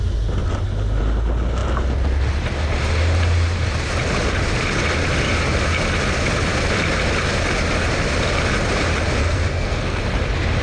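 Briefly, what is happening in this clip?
A motor vehicle driving, its rumble mixed with wind buffeting the microphone.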